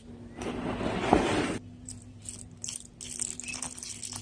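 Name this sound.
pouring water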